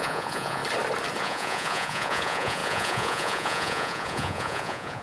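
Steady, faint crackling rustle with trickling water, from movement through flooded dead reeds and shallow water.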